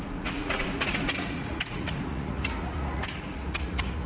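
City street traffic rumble, with frequent sharp, irregular clicks and taps on top.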